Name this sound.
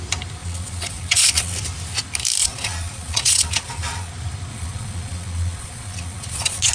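ratchet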